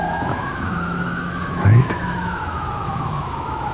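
A faint siren wailing, its pitch sliding slowly up and down over a few seconds, with two wailing tones crossing each other.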